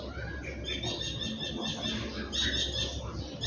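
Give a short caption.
High-pitched chirping from a small animal, coming in several short bursts of quick repeated chirps.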